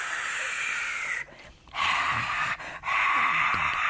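A breathy, hissing rocket-launch whoosh made with the mouth. A long rush breaks off about one and a half seconds in, then comes back as a short burst and a longer one.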